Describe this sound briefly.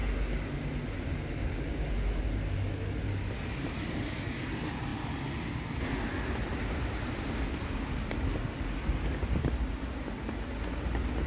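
Wet city street ambience: car traffic passing on rain-soaked roads, a steady hiss over a low rumble that swells and fades, with a few small clicks.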